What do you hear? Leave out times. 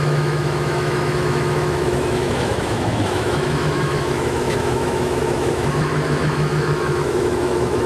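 Tormach PCNC 1100 CNC mill roughing aluminum with a three-flute half-inch carbide roughing end mill under flood coolant.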